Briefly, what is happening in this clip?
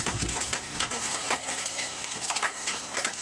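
Rain and small hail pelting the ground, lawn and roofs.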